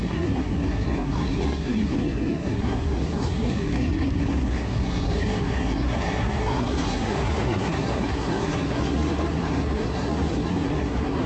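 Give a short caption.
Freight cars of a mixed freight train rolling past at trackside: a steady rumble of steel wheels on rail, with the clack of wheels over rail joints.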